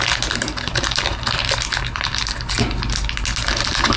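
Small toy package being opened by hand: its wrapping crinkles and tears in quick, irregular crackles.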